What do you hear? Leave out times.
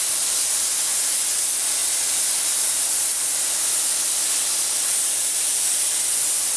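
Cutting torch of a portable CNC cutting machine giving a steady, loud hiss as it cuts through steel plate.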